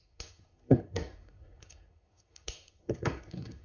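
Plastic Stampin' Blends alcohol markers being handled on the table: a series of short clicks and knocks as markers are capped, set down and picked up, the loudest about a second in.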